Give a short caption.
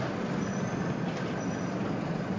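Off-road jeep driving slowly over a rocky, uneven track, heard from inside the cabin: a steady engine hum with a few scattered knocks.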